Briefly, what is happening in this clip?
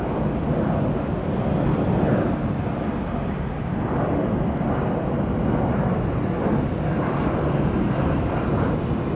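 Boeing 737 jet engines at climb power just after takeoff, heard from the ground as a steady, loud rumbling jet noise.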